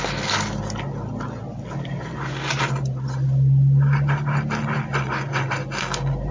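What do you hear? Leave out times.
Hands handling and squeezing squishy anti-stress toys.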